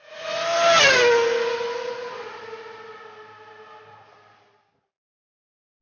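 A race car passing at speed: the engine note swells in, drops sharply in pitch as it goes by about half a second in, then fades away over the next few seconds.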